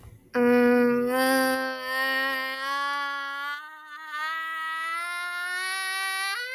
Speech > Solo speech
Girl singing Used Windows Lenovo Ideapad to record 100% natural no artifical intelligence
singing, speech, girl